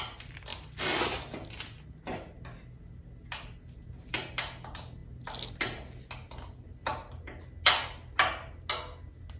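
Irregular metallic clinks and clanks of a wrench being fitted to and worked on a differential mounting bolt of a Honda Rubicon ATV, with a run of sharper clanks about half a second apart near the end.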